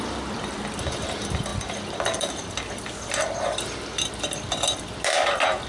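A metal hand can opener clinking against tin cans and the bench as a cat paws it off a tin: scattered light clicks, with two sharper clanks close together about five seconds in.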